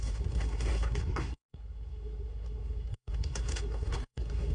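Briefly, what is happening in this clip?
Paper being folded over cardboard and taped down by hand: scattered rustles, scratches and crinkles over a low hum.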